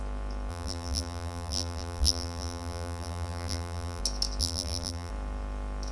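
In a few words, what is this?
computer keyboard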